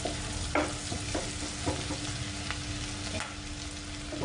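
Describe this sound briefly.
Sliced red onions sizzling in butter and oil in a pan, being sautéed until they turn transparent.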